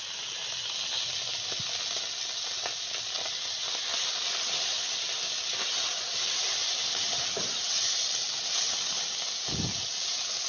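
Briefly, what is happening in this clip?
Small tengra catfish sizzling as they fry in hot oil in a large iron kadai, a steady hiss. There are a few soft knocks as they are stirred.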